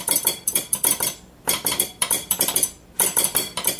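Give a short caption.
A metal spoon tapped against a table knife, clicking out telegraph code in quick runs of clicks with short pauses between groups, imitating a railway telegraph sounder.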